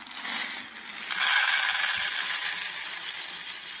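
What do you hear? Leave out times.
Unpopped popcorn kernels poured from a bag into a stainless steel measuring cup.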